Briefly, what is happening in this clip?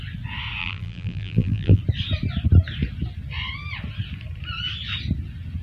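Alexandrine parakeets chattering.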